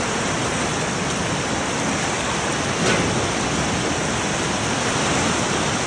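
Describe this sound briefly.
Steady rushing of strong wind across the microphone, mixed with choppy lake water.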